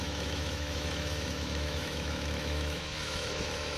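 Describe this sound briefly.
String trimmer running steadily as its spinning line cuts grass along a concrete path edge.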